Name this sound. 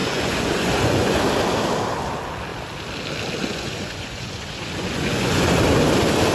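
ocean waves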